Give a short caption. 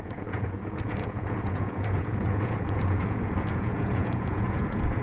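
Computer keyboard keys tapped in an irregular run of short clicks while an email address is typed.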